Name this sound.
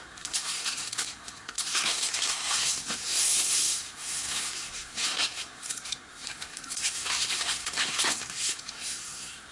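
paper pages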